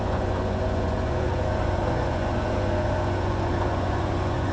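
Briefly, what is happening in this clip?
Moffett truck-mounted forklift's engine running steadily under the driver's seat, with a steady whine over it and a few short knocks.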